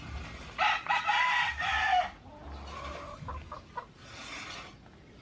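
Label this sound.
chicken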